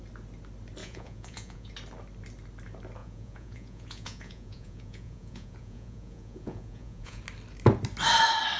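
Beer being swallowed from an aluminium can in small, faint gulps. About seven and a half seconds in, the can is set down on the table with a sharp knock, followed at once by a breathy exhale of about a second.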